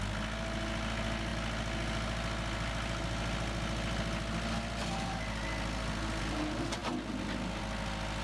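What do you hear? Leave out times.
Kubota L4240D tractor's diesel engine starting and running.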